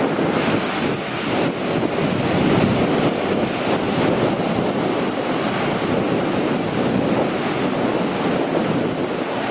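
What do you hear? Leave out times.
Storm surf on the Baltic Sea: waves breaking offshore and washing up the sand in a steady, swelling rush, with strong wind blowing over the microphone.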